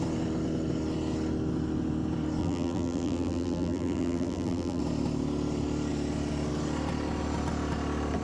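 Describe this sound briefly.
A 1970 Arctic Cat Panther snowmobile's two-stroke engine running.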